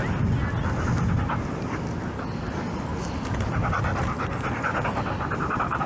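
A Whoodle dog panting, faint quick breaths that come through more plainly in the second half.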